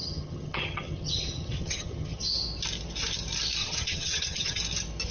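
A fork stirring seasoned flour on a ceramic plate, scraping and ticking against the plate. A few separate strokes at first, then quick, continuous stirring from about two and a half seconds in.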